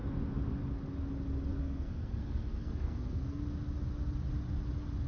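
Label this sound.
trolling motor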